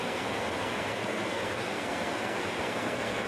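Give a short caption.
Waterfall: white water falling onto rocks and into a pool, a steady, even rush.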